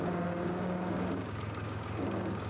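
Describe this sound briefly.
IHC 383 tractor's three-cylinder diesel engine running steadily under way.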